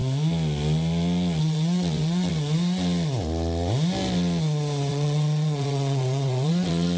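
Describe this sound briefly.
Two-stroke chainsaw engine running unloaded.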